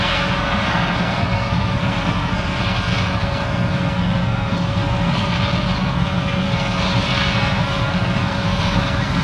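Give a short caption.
John Deere 9550 combine running steadily while harvesting corn.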